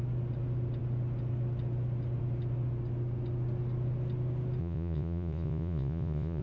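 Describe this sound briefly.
Semi truck's diesel engine holding a steady drone in seventh gear on a downgrade with the engine brake applied, its pitch creeping up slightly.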